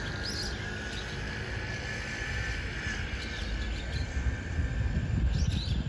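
Outdoor ambience: a few short bird chirps over a steady hiss, with a low rumble that grows louder in the second half.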